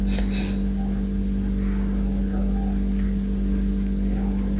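A steady low hum, with faint scratches and ticks from a metal crochet hook pulling yarn through stitches.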